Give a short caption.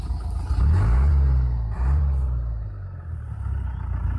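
Engine of an off-road Land Cruiser-type 4x4 revving in repeated bursts as it climbs a steep dirt bank.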